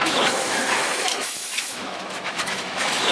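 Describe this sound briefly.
Rotary pouch packing machine running: steady mechanical clatter.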